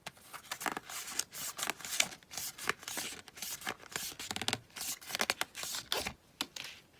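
Hands rustling and scraping a crochet chart keeper and its paper label band as it is turned over and opened: a busy run of small crackles, scratches and clicks.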